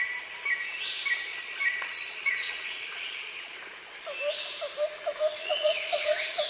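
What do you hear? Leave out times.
Insects and birds: a steady high insect buzz under several bird calls.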